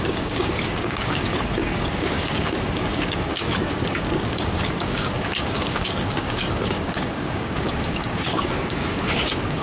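A man chewing boiled maize close to the microphone: faint, irregular crunching clicks as he bites and chews.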